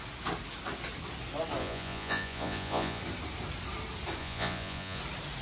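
Commercial kitchen cooking: food sizzling in steel karahi woks over the steady roar of open gas burners. Metal ladles and tongs clank against the woks every half second to second.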